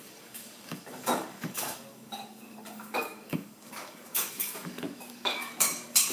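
Metal spoon stirring tuna in a small can, clinking and scraping against the inside of the can in irregular strokes.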